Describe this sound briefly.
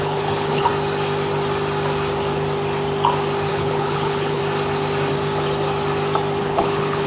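Aquarium filter pump running: a steady hum with water trickling.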